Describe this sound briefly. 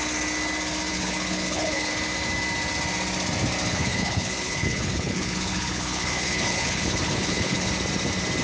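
Trailer-mounted generator set's engine running steadily with a high whine over its low drone.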